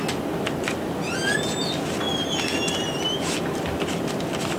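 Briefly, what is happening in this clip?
Shop room tone.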